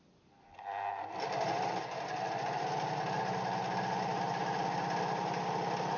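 Electric domestic sewing machine stitching fabric: it starts up about half a second in, runs fast and steady with a rapid regular needle clatter, and eases off near the end.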